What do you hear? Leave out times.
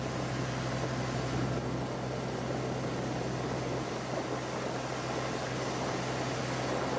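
A small fishing boat's engine running steadily under way: a constant low hum under the rush of wind and water.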